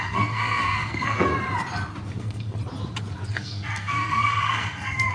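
A rooster crowing twice, each crow about a second and a half long and ending in a falling note.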